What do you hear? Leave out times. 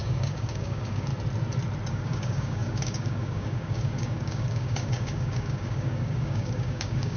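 Gas stove burner running with a steady low rumble under a whole fish grilling on a wire rack. The fish gives light sizzling and scattered crackling ticks.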